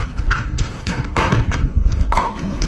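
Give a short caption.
Pickleball paddles striking the hollow plastic ball during a rally.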